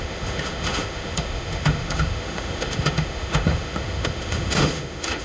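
Ratchet strap being cinched down around a beehive with a galvanized metal lid: irregular metallic clicks and knocks of the ratchet buckle, the loudest one about four and a half seconds in.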